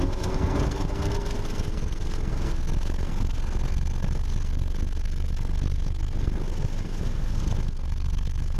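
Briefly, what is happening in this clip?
Porsche Cayman GTS flat-six heard from inside the cabin under hard acceleration.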